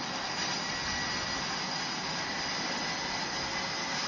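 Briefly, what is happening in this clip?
Jet fighter engines running on a carrier flight deck.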